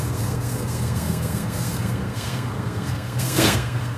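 Rag rubbing finish onto a small wooden block in quick, faint, regular strokes over the first couple of seconds, over a steady low hum. A short, louder rush of noise comes near the end.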